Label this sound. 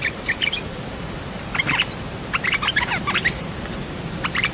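bulbul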